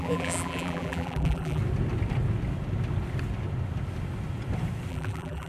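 Road and engine noise inside a moving van's cabin: a steady low rumble that grows louder about one and a half seconds in.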